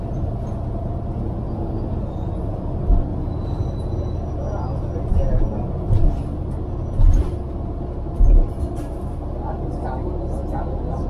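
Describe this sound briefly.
Inside a moving city transit bus: steady low engine and road rumble, with knocks and rattles of the body over bumps in the road.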